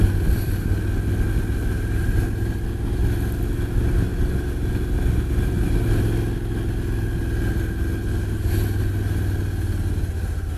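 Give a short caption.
Motorcycle engine running steadily while under way, a low even hum that holds the same pitch throughout.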